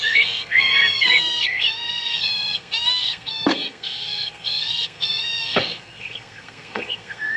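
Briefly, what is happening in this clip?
A rabbit caught in a spring trap crying out in distress: a fast run of short, high, shrill squeals.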